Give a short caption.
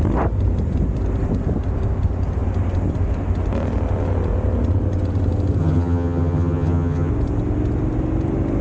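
Motorcycle engine running under steady wind rumble while riding.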